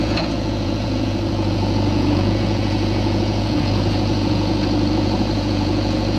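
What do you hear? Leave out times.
Diesel engines of a JCB 3DX backhoe loader and a New Holland 4010 tractor running steadily at about idle, a deep continuous drone.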